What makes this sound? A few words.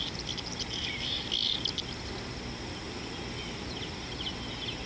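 insects and birds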